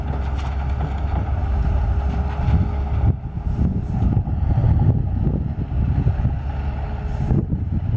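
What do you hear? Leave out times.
Diesel engines of a Tatra dump truck and a Caterpillar M316C wheeled excavator running while the excavator loads soil into the truck.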